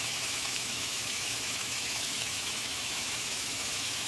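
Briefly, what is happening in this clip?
Purslane and Chinese sausage stir-frying in oil in a nonstick skillet.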